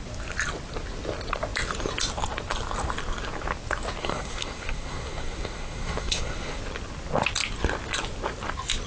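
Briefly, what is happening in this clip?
Close-miked eating by hand: steady chewing and mouth sounds with many short, sharp crunches and smacks scattered throughout.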